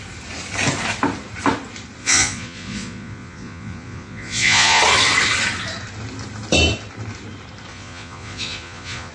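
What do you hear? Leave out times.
Steel ladle stirring a kurma in an aluminium pressure cooker: scraping and clinking against the pot, with a few sharp knocks.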